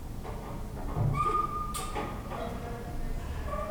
Kochanowskiego, Poznań - gas meter
regular whine and tapping of a gas meter on a staircase of an old apartment building. muffled conversations from behind the door. bit of traffic from the front of the building. (roland r-07)